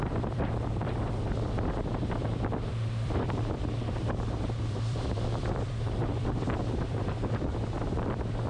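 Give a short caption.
Pontoon boat's outboard motor running steadily at towing speed, a constant low drone, under the rush of the churning wake and wind buffeting the microphone.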